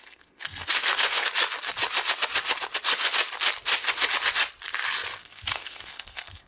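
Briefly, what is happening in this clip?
Plastic candy wrapper crinkling and crackling close to the microphone as it is handled and torn open: dense, rapid runs of crackles.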